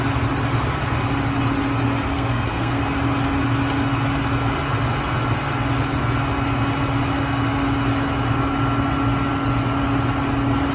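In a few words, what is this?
machine hum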